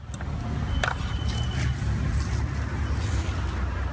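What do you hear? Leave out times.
Metal chain of a toy crane rattling and clinking in a quick run of small clicks, over a steady low rumble.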